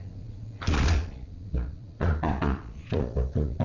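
A glass-paned door is pulled shut with a thump about a second in, followed by a run of about seven quick knocks on the door.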